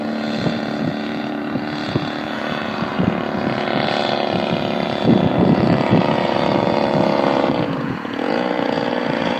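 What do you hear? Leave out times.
Giant-scale RC aerobatic plane's engine and propeller in flight, the pitch rising and falling again and again as the throttle and the plane's distance change.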